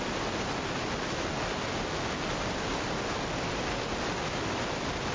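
Loud, steady static hiss spread evenly over all pitches, the noise of a blank or damaged stretch of recording, with no voice in it.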